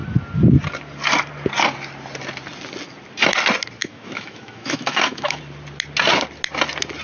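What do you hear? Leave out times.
Dry, stony earth being dug with a short-handled hand tool.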